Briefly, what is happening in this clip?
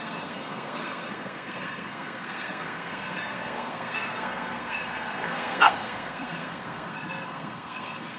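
Strasburg Rail Road steam train passing at a grade crossing.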